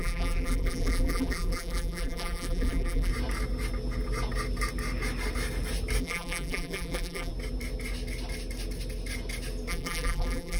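Small paintbrush stroking acrylic paint onto a wood panel: a faint, rapid series of short brushing scratches.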